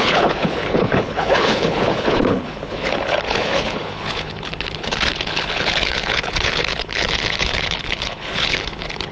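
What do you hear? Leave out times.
Highway traffic passing close by: a semi-truck and cars go past with a loud rush of engine and tyre noise.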